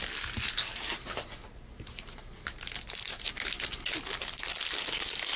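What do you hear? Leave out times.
Foil wrappers of 2020 Bowman Baseball hobby packs being torn open and crinkled, with the cards inside flipped through between packs.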